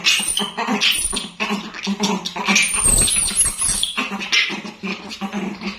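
Young pet monkey squealing in many short, shrill cries while it is pinned down by another monkey during rough play.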